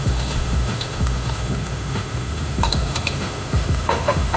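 Diced carrots, onion and red pepper sizzling in avocado oil in a small enameled Dutch oven, cooking down until glazed and translucent. Two short clusters of sharp clicks come about three seconds in and again just after four seconds.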